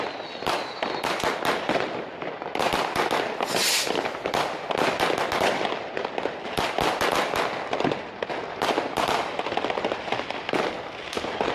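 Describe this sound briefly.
Fireworks: a dense, unbroken barrage of bangs, pops and crackles as many rockets and firecrackers go off at once, with no pause.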